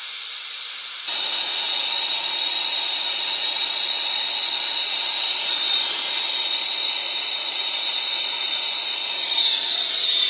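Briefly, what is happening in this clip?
Brazing torch flame hissing steadily with a thin high whistle while a copper joint on the TXV is brazed.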